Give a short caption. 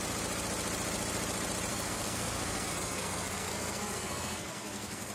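A 68-head, six-colour multi-head embroidery machine running: a loud, steady, dense mechanical noise from many needle heads stitching together over a low hum.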